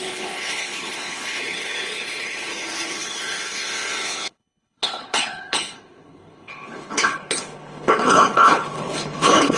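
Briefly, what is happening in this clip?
Metalworking in a steel workshop: steel parts and hand tools clinking and knocking many times.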